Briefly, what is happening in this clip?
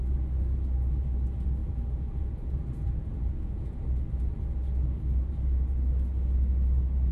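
Train interior on board a moving carriage: a steady low rumble of the running train, with light knocks and rattles now and then.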